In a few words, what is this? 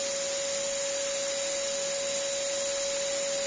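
air pump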